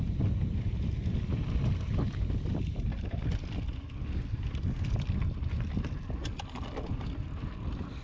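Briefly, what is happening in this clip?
Mountain bike rolling fast down a dirt and leaf-covered trail: heavy wind buffeting on the camera's microphone over the rumble of knobby tyres, with scattered clicks and rattles from the bike over bumps.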